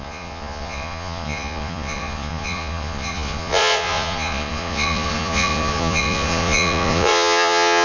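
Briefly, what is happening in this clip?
Nathan K5LA five-chime air horn on a CSX EMD SD70MAC blowing the grade-crossing signal, long, long, short, long, as the train approaches.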